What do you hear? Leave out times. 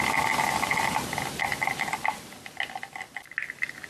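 Espresso running from a bottomless portafilter into a cup, a crackly trickling flow.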